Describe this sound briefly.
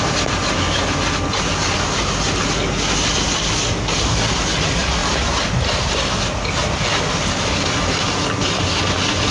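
Wheat flour being rubbed by hand through a plastic-rimmed mesh sieve: a quiet, irregular scratching rustle with small ticks.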